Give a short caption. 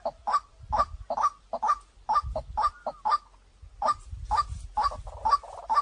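White-breasted waterhen calling.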